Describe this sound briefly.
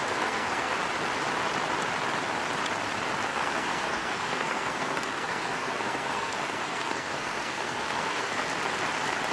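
Heavy rain pouring steadily onto pavement and a waterlogged street.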